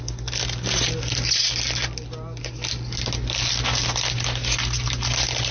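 Foil wrapper of a trading-card pack crinkling and tearing as it is handled and pulled open, in quick irregular crackles that ease off briefly in the middle.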